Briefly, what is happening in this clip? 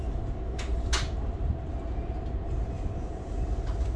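Ride noise inside an Amtrak passenger railcar rolling along at speed: a steady low rumble with a constant hum, broken by a few scattered sharp clicks.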